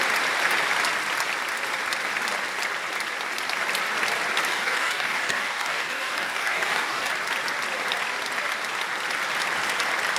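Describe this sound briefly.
Theatre audience applauding: dense, continuous clapping from a large crowd that holds steady throughout.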